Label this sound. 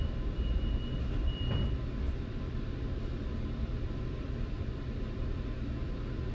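train doors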